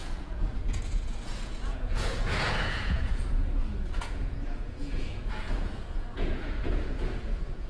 bensberg, overather straße, construction market, metal department
soundmap nrw: social ambiences/ listen to the people in & outdoor topographic field recordings